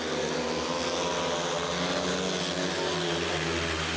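Several 500 cc single-cylinder speedway motorcycles racing together round a dirt track, their engines running hard in a steady mix of pitches.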